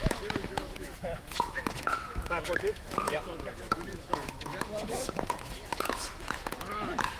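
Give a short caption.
Pickleball paddles striking a hard plastic ball during doubles rallies: sharp pops at irregular intervals, some loud and close, with the ball bouncing on the court between hits.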